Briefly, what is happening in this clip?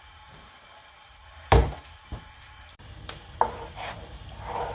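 Spatula scraping through thick mashed purple yam (ube halaya) in a nonstick pan, in short irregular strokes.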